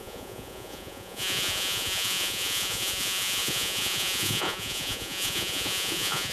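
Kitchen handling sounds: a rustling noise starts about one and a half seconds in, with a few light knocks and clinks of kitchenware.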